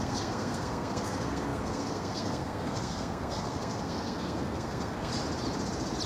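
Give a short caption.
Outdoor park ambience: a steady background rumble with many short, high chirps of small birds scattered throughout.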